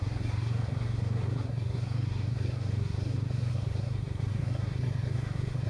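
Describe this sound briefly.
Motorcycle engine running steadily as the bike cruises at an even speed, a constant low drone.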